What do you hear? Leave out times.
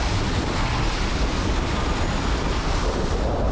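Car driving on wet city streets: steady rushing road noise and wind on the microphone, with a constant low rumble and tyre hiss.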